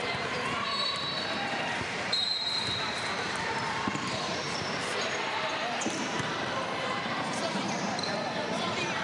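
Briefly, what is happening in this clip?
Echoing sounds of a youth basketball game in a gym: a basketball bouncing on the hardwood court and indistinct shouting and chatter from players and spectators. Several short high squeaks come through at intervals.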